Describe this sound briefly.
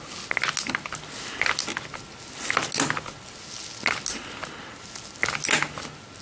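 Ratcheting torque wrench turning a spark plug down in short strokes.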